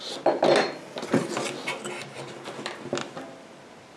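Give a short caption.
Desoldering on a circuit board.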